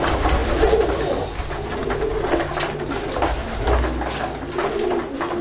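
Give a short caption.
Domestic pigeons cooing continuously in a small loft as they feed at a grain trough.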